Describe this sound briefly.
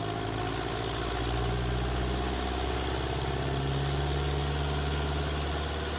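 Ursus C-360 tractor's turbocharged four-cylinder diesel running hard under load on a roller dyno during a power run.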